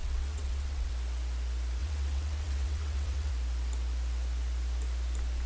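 Steady low electrical hum with hiss from the recording setup, and a few faint ticks, a mouse working a screen recording.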